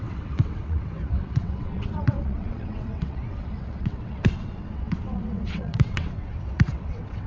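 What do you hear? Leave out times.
Soccer ball being kicked and touched repeatedly on grass during one-on-one play.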